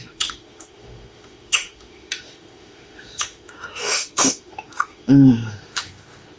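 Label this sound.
chewing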